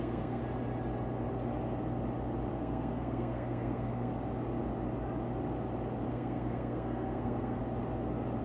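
A steady low hum with a few fixed-pitch tones, unchanging throughout, like a running fan or other appliance.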